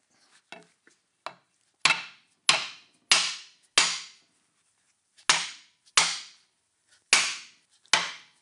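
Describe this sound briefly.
A red-headed mallet hammering sheet metal clamped in a bench vise, bending it over a round form.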